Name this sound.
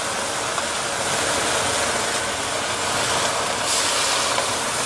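frying food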